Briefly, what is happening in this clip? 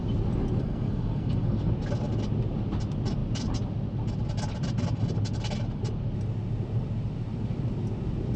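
Extreme hurricane eyewall wind roaring on the microphone with a full, hissing rush.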